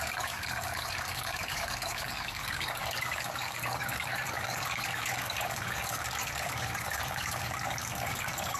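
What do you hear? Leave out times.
Water trickling and splashing steadily into a fish pond, a continuous fine patter with a faint low hum underneath.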